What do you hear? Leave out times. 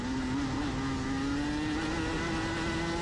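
Rotax Max 125 cc single-cylinder two-stroke kart engine accelerating hard, its pitch climbing steadily.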